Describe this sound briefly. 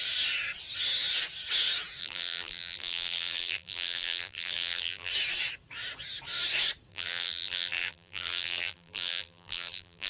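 Mongoose calls.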